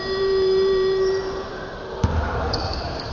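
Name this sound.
scoreboard horn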